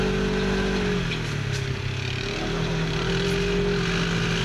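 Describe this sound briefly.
Side-by-side UTV's engine running under way on a dirt trail, its pitch rising and falling again and again as the throttle is opened and eased.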